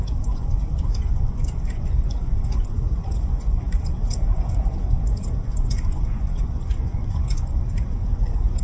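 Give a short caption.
Water dripping and seeping from a soaker hose onto wet gravel.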